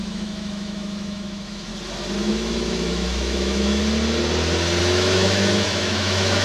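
Suzuki Solio (MA15S) 1.2-litre four-cylinder engine heard at the tailpipes through a Monster Sport Type Sp-XX stainless dual-tip muffler: idling steadily for about two seconds, then revved, the exhaust note climbing in pitch and growing louder.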